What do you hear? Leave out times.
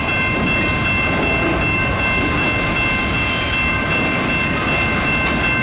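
Double-stack intermodal freight train rolling steadily past, its wheels rumbling and clattering over the rails. A level-crossing bell rings without a break over the top of it, heard as several steady high tones.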